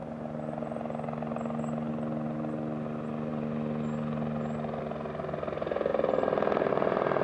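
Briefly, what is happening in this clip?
Aérospatiale AS 350 B Ecureuil single-turbine helicopter flying with a sling load hanging beneath it, its rotor and engine hum steady.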